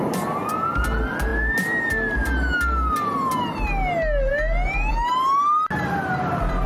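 Siren wailing in slow rising and falling sweeps over a low, regular beat. The wail breaks off abruptly about five and a half seconds in and starts again on a falling sweep.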